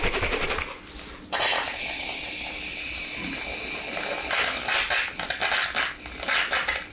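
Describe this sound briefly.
Aerosol can of shaving foam sprayed into a wooden bowl close to the microphone, in a series of short spurts.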